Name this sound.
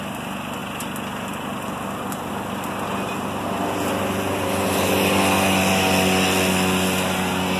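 small engine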